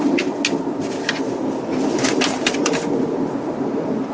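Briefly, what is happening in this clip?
Inside an automatic Mercedes-Benz car pulling away from the kerb.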